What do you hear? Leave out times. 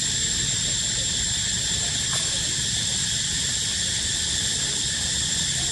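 A steady, high-pitched insect chorus, with a few faint clicks scattered through it.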